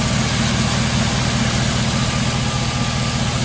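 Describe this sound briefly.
Chevrolet 4.8-litre LS V8 idling steadily, its exhaust running through a catalytic converter on each side into a single pipe with no muffler.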